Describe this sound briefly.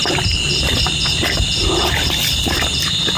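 Steady chorus of insects.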